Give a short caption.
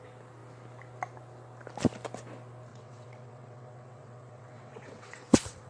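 A small dog moving about on a couch, its paws landing with four sharp thumps spread through.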